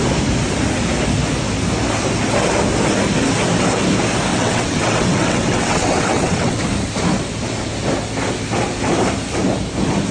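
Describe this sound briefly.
Pressure washer spraying water at high pressure onto a mud-covered dirt bike.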